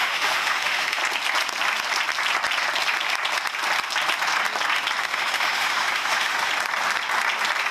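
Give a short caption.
A roomful of people applauding, a dense, steady clapping that keeps up without a break.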